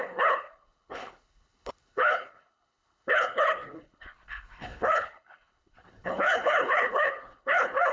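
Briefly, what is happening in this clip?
A dog barking over and over, in quick volleys of several barks with short pauses between them.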